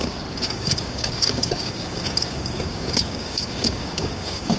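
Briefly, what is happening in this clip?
Metal bar clamps being handled, set and tightened on an end-grain cutting board glue-up: irregular clicks, clanks and knocks of clamp bars, jaws and trigger handles against each other and the wood. A faint steady high whine runs underneath.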